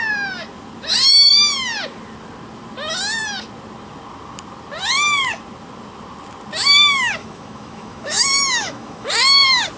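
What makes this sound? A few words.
kitten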